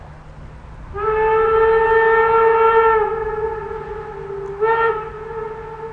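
Steam locomotive 50 3708-0's whistle: one long single-note blast starting about a second in, easing a little lower and softer after about two seconds, then a short sharp blast near the end before it fades.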